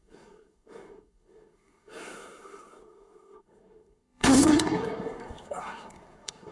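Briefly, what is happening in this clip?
ADM UIC-10A .308 battle rifle fired a few times at steel.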